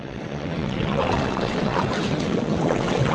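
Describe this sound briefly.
Shallow river running over rocks, a steady rushing.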